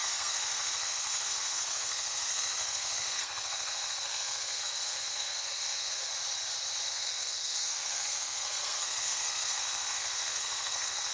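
Sawmill band saw ripping a long timber plank lengthwise, the blade cutting steadily through the wood with a loud, high-pitched whine.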